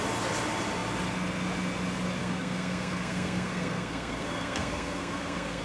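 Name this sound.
fire engine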